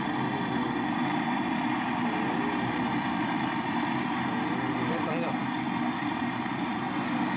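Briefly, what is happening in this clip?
Gas-canister torch flame hissing steadily as it heats the copper pipe on a freezer compressor to braze on a charging valve.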